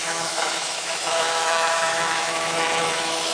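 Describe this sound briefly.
High-pressure water jet from a pressure-washer lance blasting marine growth off a fiberglass boat hull: a loud, steady hiss of spray over an unbroken machine drone.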